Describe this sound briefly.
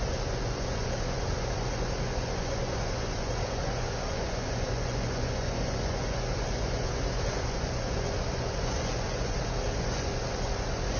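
Steady city street noise of traffic and running engines: an even rush with a low hum underneath and no distinct events.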